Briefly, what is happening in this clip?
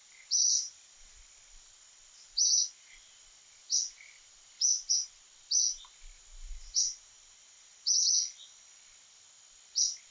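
A bird chirping repeatedly.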